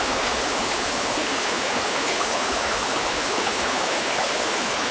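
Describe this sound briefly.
Steady rush of a shallow, rippling trout stream flowing over rocks.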